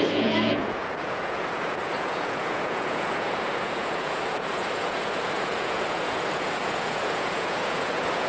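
Live rock band with electric guitars, cut off abruptly under a second in; then the steady rush of ocean surf breaking on a beach.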